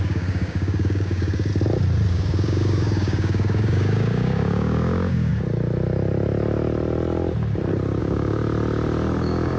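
Bajaj Pulsar NS160's single-cylinder engine running loud through an aftermarket Akrapovic GP full-system exhaust while riding, pulling up through the gears. The pitch climbs as it accelerates and drops off briefly four times at the gear changes.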